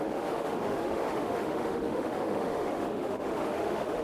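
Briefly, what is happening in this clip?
Wind buffeting the camera microphone: a loud, steady rush.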